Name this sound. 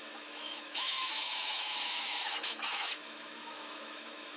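drill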